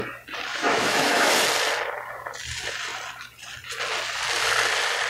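A soap-soaked sponge squeezed by gloved hands in a basin of thick foamy soap water: wet squelching of foam and suds in repeated long swells, loudest about one and a half seconds in.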